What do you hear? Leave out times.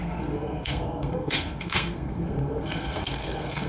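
Trading cards and their packaging being handled on a table: a string of sharp clicks and crinkles.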